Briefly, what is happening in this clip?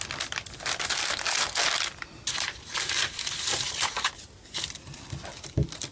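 Paper scraps being handled and pressed onto a notebook page.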